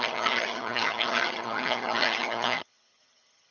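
Top-loading washing machine agitating a load of clothes in water: churning, sloshing water over a steady hum. It cuts off suddenly about three seconds in.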